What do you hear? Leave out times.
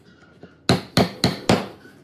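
Quick bursts of sharp knocking, like hammer blows on wood, several strikes at a time with short pauses between.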